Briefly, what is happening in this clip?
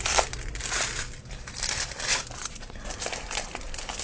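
Small clear plastic bags of diamond-painting drills crinkling as they are handled, an irregular run of fine crackles.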